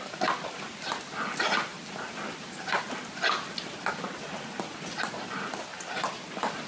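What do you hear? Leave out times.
Doberman's jaws snapping shut again and again as it bites at falling rain.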